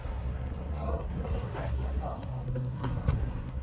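Low, steady wind rumble on the microphone under faint voices, with two light knocks about three seconds in as a plastic Casio keyboard is lifted and handled.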